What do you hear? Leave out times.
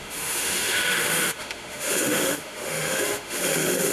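Wood lathe turning a hollow vase form while a gouge cuts the spinning wood.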